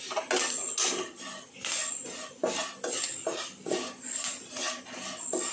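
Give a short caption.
Wooden spatula scraping and knocking against a non-stick pan, stirring grated coconut mixed with chilli powder.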